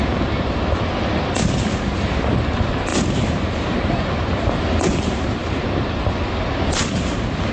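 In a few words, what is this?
fireworks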